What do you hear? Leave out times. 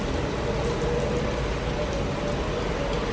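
NS Koploper (ICM) electric multiple unit pulling away into the distance, its running hum fading to faint over a steady hiss of light rain.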